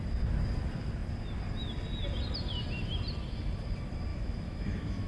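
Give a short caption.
Outdoor ambience.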